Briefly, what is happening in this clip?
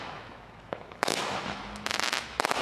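Consumer fireworks going off in quick succession: repeated sharp bangs and crackling bursts.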